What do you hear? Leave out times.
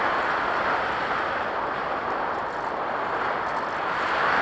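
Airflow rushing over a model plane's onboard camera as it glides low, swelling and easing in slow waves.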